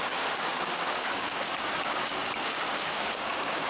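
Wet chewing and lip-smacking as grilled fish is eaten by hand: many short, sharp, irregular clicks, several a second, over a steady hiss.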